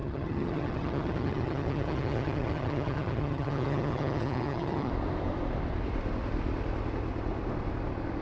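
Yamaha FZ1 motorcycle's inline-four engine running steadily while under way, with a steady rush of wind noise on the microphone.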